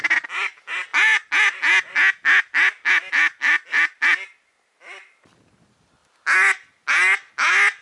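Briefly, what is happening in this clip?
Hen-mallard-style quacking.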